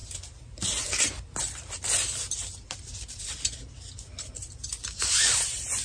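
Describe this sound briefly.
Scissors cutting thin plastic tablecloth into strips: a run of separate snips with the crinkle of the loose plastic, broken by a few sharp clicks.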